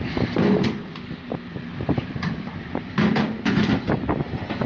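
Metal toolbox knocking and rattling as it is handled on a wooden floor: irregular knocks, with louder clatters about half a second in and again about three seconds in.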